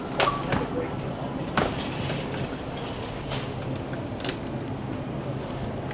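Supermarket ambience: a steady low hum under scattered sharp clicks and knocks from a shopping cart and glass cooler-case doors being handled.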